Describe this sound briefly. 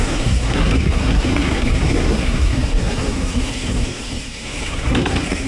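2020 Norco Sight mountain bike rolling down a dirt trail: tyres on dirt with the freehub ratcheting and the chain rattling, under heavy wind rumble on the helmet or bike camera's microphone. The noise drops away briefly a couple of times.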